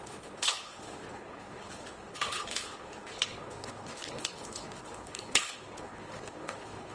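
Support material being snapped and pried off a 3D-printed silk-copper filament goblet with a hand tool: irregular sharp plastic snaps and crackles a second or two apart, over a steady low hiss.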